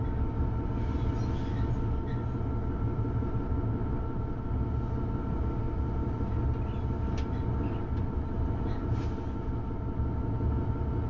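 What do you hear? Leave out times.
Class 66 diesel-electric freight locomotive heard from inside the cab while running, its two-stroke V12 engine giving a steady low rumble under a constant high whine, with a few scattered sharp clicks.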